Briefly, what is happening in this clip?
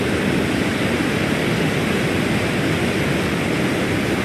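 Shallow mountain stream rushing over rocks and small rapids: a steady, even rush of water.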